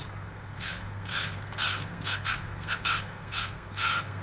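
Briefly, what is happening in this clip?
Hand shredder grating a carrot.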